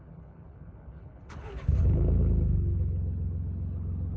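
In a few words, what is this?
truck exhaust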